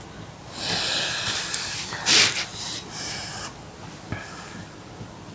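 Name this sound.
hiss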